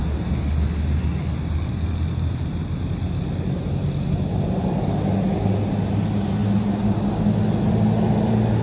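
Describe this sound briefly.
A motor vehicle's engine running nearby.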